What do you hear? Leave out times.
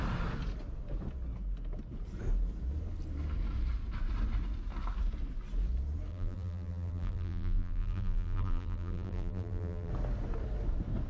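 BMW E46 drifting: the engine revs up in rising sweeps while the tyres squeal through two long slides.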